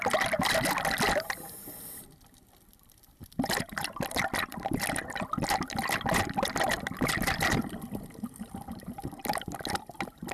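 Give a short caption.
Scuba diver breathing underwater through a regulator.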